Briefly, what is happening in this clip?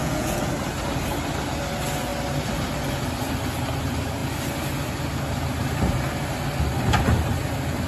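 Dennis Elite 6 side-loader garbage truck's diesel engine running low and steady as it draws up and stands at the kerb, with a steady whine over the engine.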